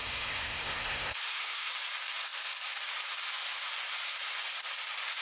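Pastrami slices frying on a hot oiled griddle, sizzling steadily with faint crackles. A low hum underneath cuts out about a second in.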